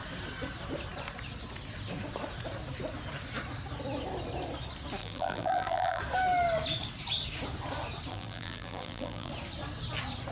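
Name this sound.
rooster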